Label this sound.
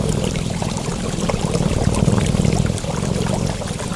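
water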